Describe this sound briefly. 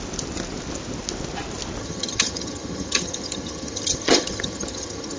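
Wood fire crackling in a fireplace: a steady low hiss of flames with frequent, irregular sharp pops and snaps. A handful of pops are much louder than the rest.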